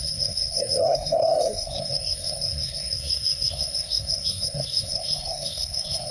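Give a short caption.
Steady, evenly pulsing high-pitched insect chorus, with faint low bird calls repeating underneath.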